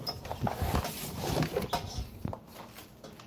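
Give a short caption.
A frozen lasagna's cardboard box and aluminium foil tray being handled.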